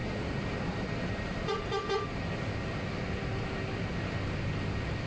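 A vehicle horn gives three short toots in quick succession about two seconds in, over a steady low rumble of traffic.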